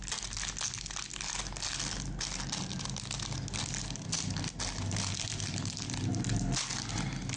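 Thin plastic wrappers of small Candyland jelly packets crinkling and tearing as fingers pull them open, a continuous run of small crackles.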